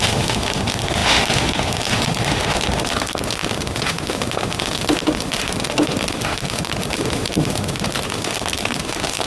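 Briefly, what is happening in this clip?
Open brush fire crackling and popping steadily under the ends of log posts as they are charred.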